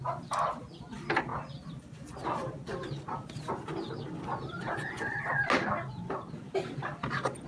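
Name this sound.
animal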